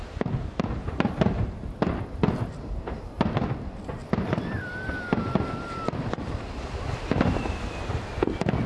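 Aerial fireworks shells bursting in rapid succession: a dense run of sharp bangs, two or three a second, over a continuous low rumble, with a short wavering whistle about five seconds in.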